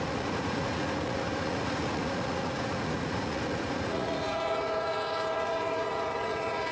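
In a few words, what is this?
train horn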